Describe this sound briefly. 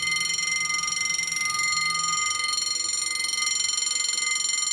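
Level-crossing warning bell ringing loudly and steadily.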